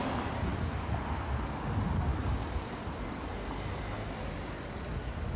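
City street ambience: a steady low rumble with no distinct events standing out.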